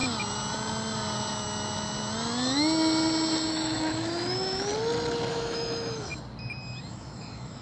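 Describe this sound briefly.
Electric motor and propeller of an RC model plane, an H-King Cessna TTX, throttled up for takeoff.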